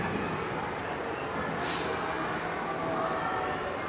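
Steady low background rumble with no speech, and one faint tick about two seconds in.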